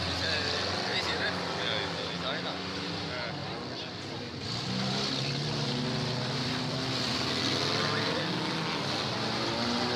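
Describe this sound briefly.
Demolition derby cars' engines revving up and down, several at once, their pitch rising and falling.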